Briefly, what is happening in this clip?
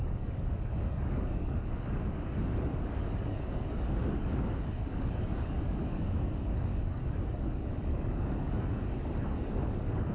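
Wind buffeting the microphone, a loud steady low rumble, with ocean surf breaking beneath it.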